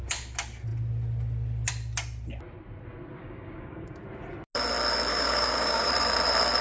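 A few metal clicks of wrench work over a low hum. Then, about two thirds in, a bench grinder grinds down the steel head of a ratchet wrench: a loud grinding hiss with a steady high whine that cuts off suddenly.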